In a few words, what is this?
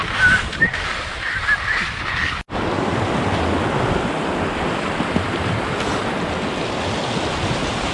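creek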